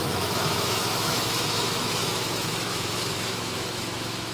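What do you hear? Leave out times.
Toro ZS4200T zero-turn riding mower running steadily under load, its deck cutting tall, waist-high meadow grass.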